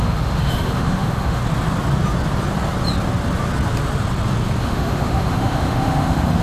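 Motor scooter engines running slowly in a dense crush of motorbikes: a steady low hum.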